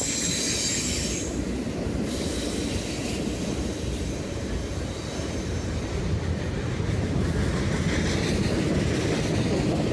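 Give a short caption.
Double-stack container train's cars rolling past: a steady rumble of steel wheels on rail.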